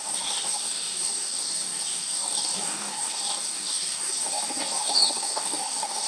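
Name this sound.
insects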